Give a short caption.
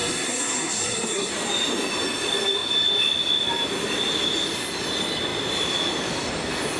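Burlington Northern freight train rolling past, its steel wheels squealing against the rails in a changing set of high-pitched squeals over the rumble and clatter of the cars.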